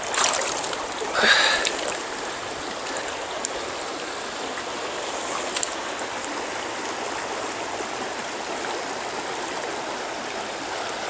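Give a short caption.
Steady rush of flowing stream water.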